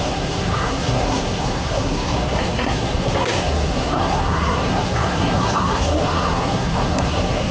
金崙林道, Jinfong Township - Small village
In the street, Small village, Traffic Sound
Zoom H2n MS +XY
5 September 2014